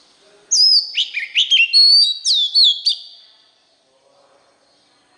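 Oriental magpie-robin singing one rapid phrase of clear whistled notes, many of them quick downward slurs, lasting about two and a half seconds and starting just under half a second in.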